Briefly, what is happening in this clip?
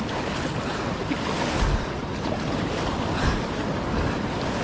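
Breaking surf and wind on the microphone.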